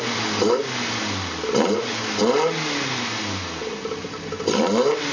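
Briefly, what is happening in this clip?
Highly modified 2.1-litre VW 16V ABA four-cylinder on individual throttle bodies with open velocity stacks, revved in a series of quick throttle blips, each a sharp rise and fall in revs. The intake noise of the throttle bodies snapping open comes through with a mechanical edge.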